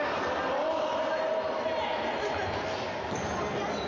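Futsal ball being kicked and bouncing on an indoor court, the thuds ringing in a large hall over a steady din of players' and spectators' voices.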